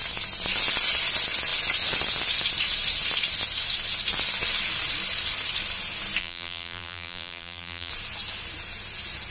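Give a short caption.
Chopped onions sizzling in hot oil in a metal kadai, stirred with a perforated steel spatula that now and then scrapes and clicks against the pan.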